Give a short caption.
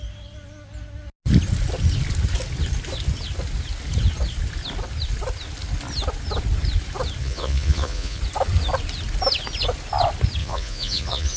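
Chickens clucking.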